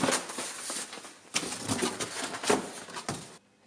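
Cardboard box and its cardboard insert rustling and scraping as they are handled, with a few sharper knocks among the rustle; it stops about three and a half seconds in.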